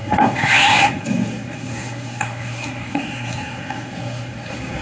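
A wooden rolling pin knocks once on a wooden rolling board and briefly scrapes and rolls over the dough just after, then a few faint taps as the dough is handled, over a low steady hum.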